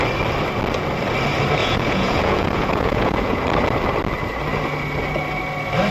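Steady engine and road noise inside a moving vehicle's cabin, recorded by the dashcam, with a few faint clicks; a low hum comes up in the second half.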